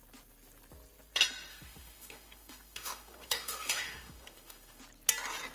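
Metal ladle stirring a thick oxtail stew in a large metal pot, scraping and knocking against the pot several times, with the wet sound of the stew being moved.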